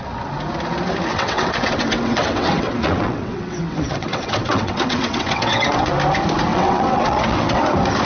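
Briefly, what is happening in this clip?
Natural-gas automated side-loader garbage truck at work: the engine runs and revs up as the hydraulic arm cycles, with a long stretch of knocking and clattering as a cart is lifted and dumped into the hopper.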